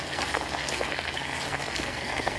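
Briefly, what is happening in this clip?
Chicken tteokbokki in thick gochujang sauce simmering in a pan, bubbling and popping steadily as the sauce reduces, while wooden spatulas stir through it.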